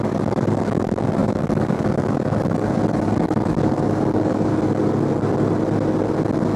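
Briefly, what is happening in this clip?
The B-17 bomber's four Wright R-1820 Cyclone radial engines and propellers droning steadily in flight, heard from inside the fuselage.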